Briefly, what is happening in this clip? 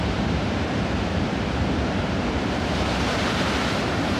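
Ocean surf: a steady rushing of waves breaking and washing in.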